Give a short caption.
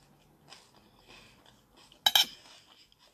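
Metal spoon scraping and clinking against a plate of rice and salad as food is scooped up.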